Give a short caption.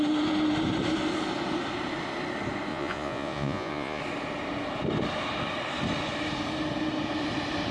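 Airbus A321neo's turbofan jet engines at takeoff thrust during the takeoff roll.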